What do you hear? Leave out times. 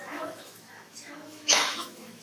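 Classroom chatter: children's voices talking indistinctly.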